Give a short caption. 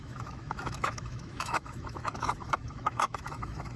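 E-bike wiring harness and plastic connectors being handled and tucked into the compartment under the battery.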